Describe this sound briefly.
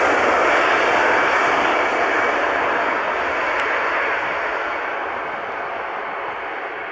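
Airliner's engines throttling up.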